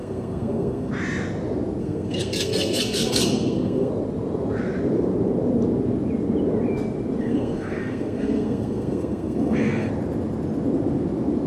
Birds in centre The Hague - Crows and Rose-ringed Parakeets recorded in the centre of The Hague (Den Haag).
Crows and Rose-ringed Parakeets recorded in the centre of The Hague (Den Haag).
Den Haag, The Netherlands, 18 July 2010